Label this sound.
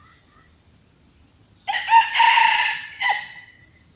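junglefowl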